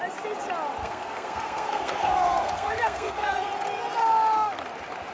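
Football stadium crowd of home fans shouting and calling out together. It swells about one and a half seconds in, and one voice is loudest shortly before the end.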